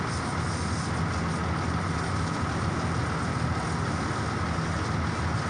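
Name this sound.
motor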